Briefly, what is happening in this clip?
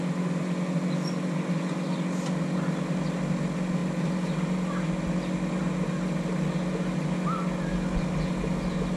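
Bobcat E10 mini excavator's small diesel engine running steadily at a constant pitch.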